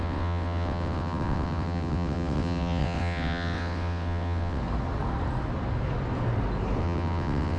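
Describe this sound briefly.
City street traffic.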